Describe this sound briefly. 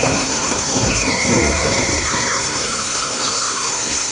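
Outdoor nature ambience: birds chirping and trilling over a steady high-pitched drone.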